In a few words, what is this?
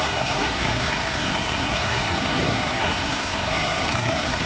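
lapidary polisher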